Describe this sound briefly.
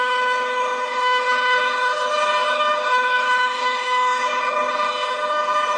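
Federal Signal 2T22 dual-tone rotating electromechanical warning siren sounding a steady alert: a loud chord held at a constant pitch that swells and eases slightly in loudness as the rotating head sweeps past. This is the steady alert signal sounded for a tornado drill.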